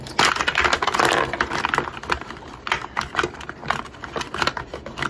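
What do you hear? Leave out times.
Small plastic lip balm and lip gloss tubes clicking and clattering as they are handled and moved about.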